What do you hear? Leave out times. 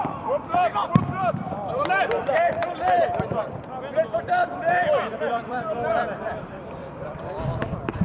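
Footballers' shouts and calls carrying across an open pitch, short and overlapping, with a few sharp knocks of the ball being kicked in between.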